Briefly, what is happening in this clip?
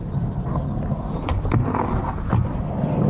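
Skateboard wheels rolling steadily and loudly on a smooth concrete floor, with a few clicks over the roll.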